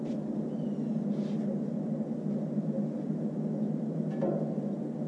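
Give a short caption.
A metal spatula scraping and clinking on the steel top of a Blackstone griddle in a few short strokes.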